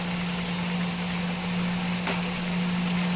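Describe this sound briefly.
A steady low motor hum over a constant rushing noise, like a fan running.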